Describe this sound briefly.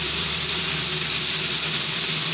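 Butter sizzling as it melts and foams in a frying pan on a gas burner.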